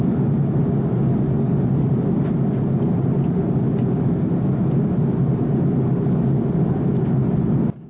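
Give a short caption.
Steady low roar of a jet airliner's cabin in flight.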